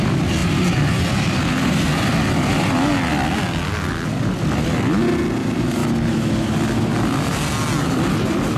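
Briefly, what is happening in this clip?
A pack of motocross bikes running together at high revs in a mass start, their engines blending into one loud, dense drone.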